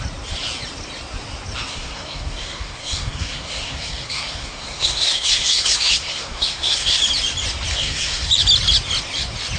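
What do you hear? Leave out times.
A parrot squawking and calling over and over in short, rapid, high-pitched notes.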